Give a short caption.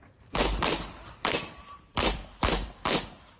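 Pistol shots during a practical shooting course of fire.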